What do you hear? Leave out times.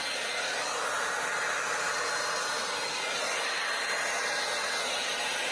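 Handheld hair dryer running steadily, blowing wet fluid acrylic paint across a canvas in a Dutch pour.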